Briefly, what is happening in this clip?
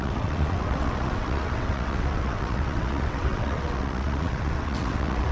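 Urban background ambience: a steady hum and hiss with no clear single source.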